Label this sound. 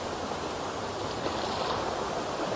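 water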